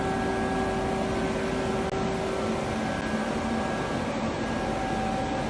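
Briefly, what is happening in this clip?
Chamomile processing-line machinery running: conveyors, electric motors and a blower give a steady mechanical din with a hum that comes and goes.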